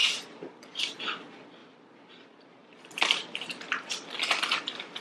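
Plastic snack bag of Utz cheese curls crinkling as a hand rummages in it, mixed with crunching as the curls are eaten. A few short rustles come first, then a brief lull, then a busy run of crinkling and crunching.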